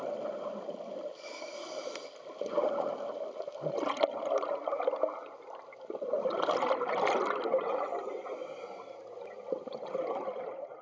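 Scuba regulator breathing underwater: a brief hissing inhale, then long bursts of exhaust bubbles gurgling past, twice. The sound fades out just before the end.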